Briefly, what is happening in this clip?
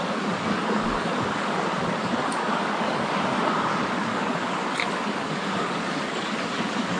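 Steady rush of a shallow creek running over a riffle, with a few faint clicks.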